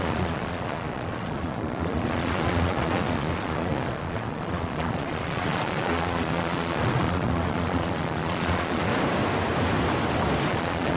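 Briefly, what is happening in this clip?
Ocean surf: waves washing in.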